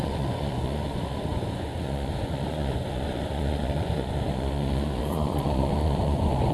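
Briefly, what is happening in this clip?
Steady noise of a motorcycle riding at speed.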